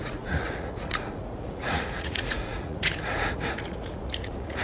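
Small clicks and short rustles of an object being handled in gloved hands, scattered irregularly over a faint steady outdoor background.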